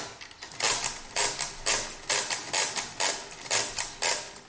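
Facit pinwheel mechanical calculator clattering with quick runs of metallic clicks as its crank is turned and its carriage is stepped with the shift keys. This is long division by repeated subtraction, going until the machine underflows.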